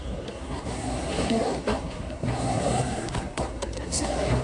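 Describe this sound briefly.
Electric passenger train running, heard from inside a carriage: a steady low rumble with a few sharp clicks.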